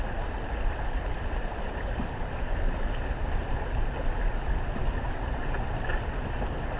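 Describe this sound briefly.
Steady rushing of river water flowing past a waterwheel turning in the current.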